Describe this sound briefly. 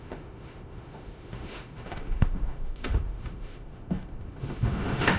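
Cardboard box of trading cards being picked up and handled.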